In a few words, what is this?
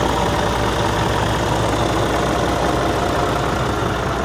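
truck engine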